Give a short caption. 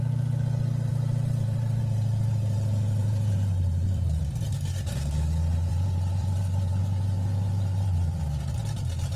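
Lowered square-body pickup truck's engine running loud through its exhaust, a deep rumble that swells and drops several times as the throttle is blipped.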